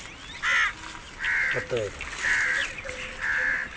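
A crow cawing four times, about once a second. A short voice is heard briefly in the middle.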